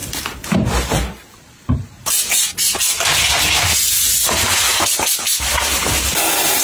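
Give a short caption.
Light rubbing and taps of a cloth wiping a toilet.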